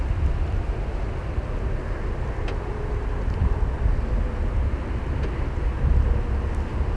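Low gusting wind rumble on the microphone over the faint sound of a DS 3 Crossback with the 1.2 PureTech three-cylinder turbo petrol engine driving past and away.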